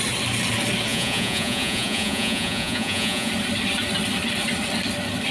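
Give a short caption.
Egg frying in hot oil in a wok.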